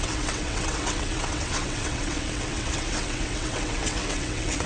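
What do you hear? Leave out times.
A stack of 2015-16 Upper Deck Series 1 hockey cards being thumbed through by hand, card edges flicking and sliding in soft irregular clicks, over a steady low hum.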